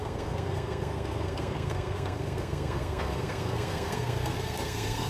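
Motorcycle engine running steadily at low road speed, heard from the rider's seat.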